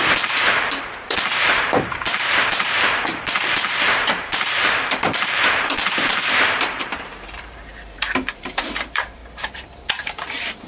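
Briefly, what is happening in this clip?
Smith & Wesson M&P15-22 semi-automatic .22 LR rifle firing.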